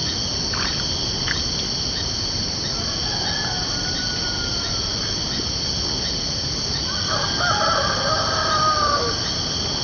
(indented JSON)
{
  "title": "Tauary, Amazonas - Dawn in a small village, in the Amazonian Rainforest",
  "date": "2017-09-15 07:09:00",
  "description": "Close to river in the small village of Tauary, the night is finishing and the day is starting... some rooster singing far away, crickets and light water movements (done by fishes).\nMicrophones ORTF Setup 2x Schoeps CCM4\nRecorder Sound Devices 633\nSound Ref: BR-170915T19\nGPS: -3.635208936293779, -64.9607665995801",
  "latitude": "-3.64",
  "longitude": "-64.96",
  "altitude": "36",
  "timezone": "America/Manaus"
}